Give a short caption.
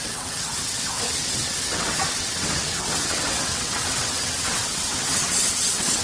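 Factory production ambience: a steady hiss of machinery.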